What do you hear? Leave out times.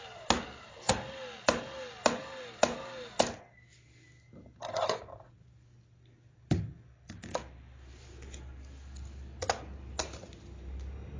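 Plastic toy football coin bank running its kicker mechanism.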